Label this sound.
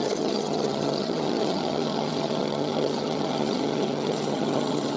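drill press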